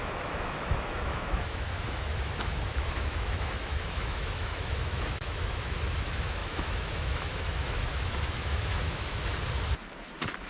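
Wind buffeting the camera's microphone, a steady rushing with a heavy low rumble. About a second before the end it drops away, and footsteps crunch on the dirt and gravel trail.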